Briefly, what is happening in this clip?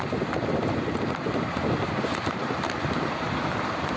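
Wind rushing over the microphone of a camera moving along a road, a steady noise.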